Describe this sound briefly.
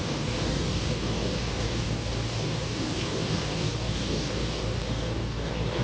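Automatic car wash heard from inside the car's cabin: water spraying and sheeting over the windshield and body, muffled by the glass, over a steady low machine hum.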